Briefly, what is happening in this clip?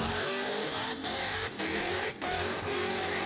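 Supercharged V8 of a Holden VL Commodore revving hard through a burnout, its note climbing and dropping over and over, over the rush of rear tyres spinning and smoking on the pavement.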